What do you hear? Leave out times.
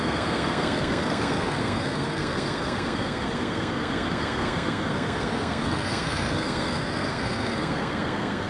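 Onboard sound of an FPV Raptor model plane in flight: steady wind rush over the action camera, with the electric motor and propeller whining. The whine rises and falls in pitch a few times as the throttle changes.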